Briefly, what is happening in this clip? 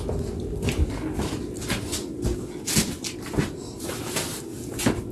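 Walking and handling noise: irregular soft knocks and rustles from footsteps and a handheld phone moving through small rooms, over a low room rumble.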